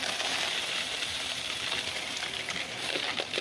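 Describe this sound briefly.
Shark Navigator upright vacuum running while it sucks up a pile of debris from carpet: beads, pennies and small hard bits rattle and clink up through the nozzle and hose over the steady motor noise.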